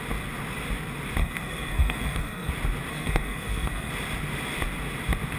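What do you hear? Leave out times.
Wind rushing and buffeting on a helmet-mounted GoPro's microphone as the horse gallops.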